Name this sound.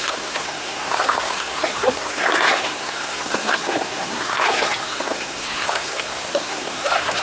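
kayak paddle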